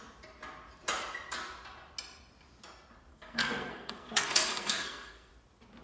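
Metal clinks and clanks as a steel handle attachment and carabiner are handled and clipped onto a belt squat machine, knocking on its steel platform. There are a string of sharp metallic knocks with ringing, the loudest about four seconds in.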